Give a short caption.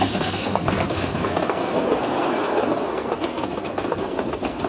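Bangladesh Railway passenger express passing close by: the diesel locomotive's low engine hum as it approaches.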